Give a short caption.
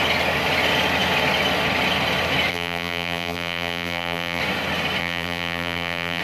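Kubota tracked combine harvester running steadily as it cuts standing rice: its diesel engine and threshing machinery make one constant drone, loud and even throughout.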